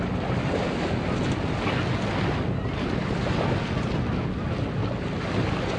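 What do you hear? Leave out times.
Wind buffeting the microphone and water washing past the hull of a small sailboat under way, with a steady low hum underneath.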